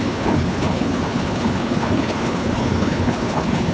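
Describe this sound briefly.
A row of screw-making machines running: a loud, steady mechanical din with a fast, even clatter.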